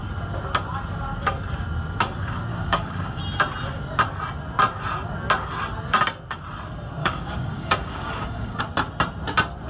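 Katakat: flat steel chopping blades striking a large metal griddle as meat is chopped on it, in a steady rhythm of sharp clacks about every three-quarters of a second, with a quick run of strikes about eight and a half seconds in.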